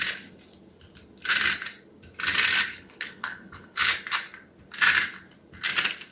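Snail tape-runner adhesive being run along the back of a cardstock panel in about six short strokes.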